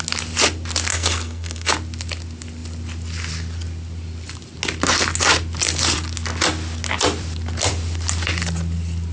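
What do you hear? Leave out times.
Thick soft-clay slime being kneaded, squeezed and poked by hand, giving sharp crackling pops and clicks as trapped air bursts. The pops come in runs.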